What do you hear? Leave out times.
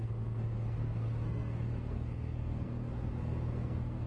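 Single-engine propeller aircraft's piston engine and propeller droning steadily, heard inside the cockpit during the approach to land.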